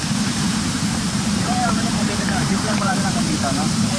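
Loud, steady rush of a waterfall heard from close by, with faint voices in the background.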